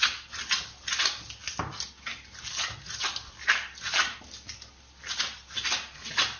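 Gloved hands kneading yeast dough on a countertop: soft, repeated squishing and rubbing strokes, about two or three a second.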